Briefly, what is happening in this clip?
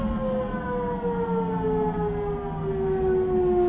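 JR Central 373 series electric multiple unit heard from inside the car: the traction motor whine falls steadily in pitch as the train slows under electric braking, over a low running rumble.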